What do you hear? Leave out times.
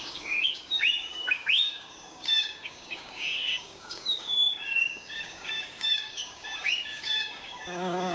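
Songbirds chirping and calling, with many short repeated chirps.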